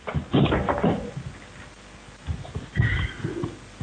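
Knocks, clicks and rustling from a headset microphone being handled and put on, with brief indistinct mumbling, heard over a video call.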